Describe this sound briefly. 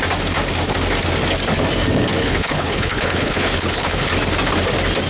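Heavy rain and hail pelting down: a dense hiss dotted with many sharp ticks of stones striking. A steady low rumble runs underneath.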